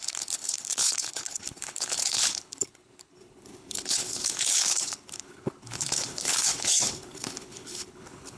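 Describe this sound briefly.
Foil Pokémon trading-card booster pack wrappers crinkling and tearing as they are opened by hand, in irregular bursts.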